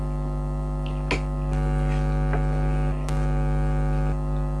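Air conditioner running with a steady, unchanging hum, with a few small clicks over it.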